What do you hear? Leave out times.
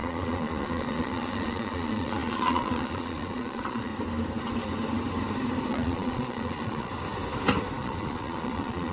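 Heavy diesel machinery, an excavator and dump trucks, running steadily at an earthworks site.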